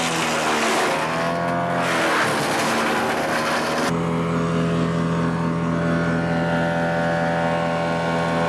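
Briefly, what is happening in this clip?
Big Bear BBC72 wood chipper's gas engine running at full throttle.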